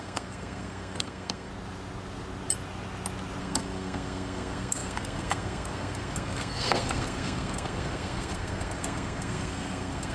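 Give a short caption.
Scattered light metallic clicks and clinks of a wrench working the brake-line fitting at a quad's handlebar master cylinder, over a steady low mechanical hum.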